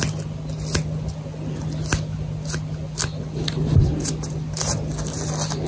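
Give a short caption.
Small scissors snipping the tag ends of PVA tape tied around a PVA bag of pellets: a handful of faint, separate snips, over a faint steady hum.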